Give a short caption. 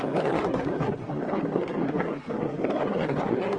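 Steady roar of a large waterfall, with gusts of wind buffeting the microphone.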